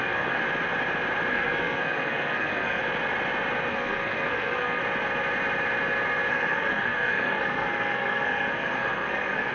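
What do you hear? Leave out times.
Mobile diesel-powered rice mill running steadily under load while paddy is hulled and milled, a loud continuous machine drone with a whining tone.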